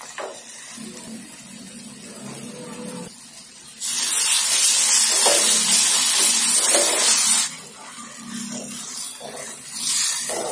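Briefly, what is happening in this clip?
Wooden spatula stirring and scraping thick ash gourd halwa around a metal pot as it cooks, in irregular scrapes and soft squelches.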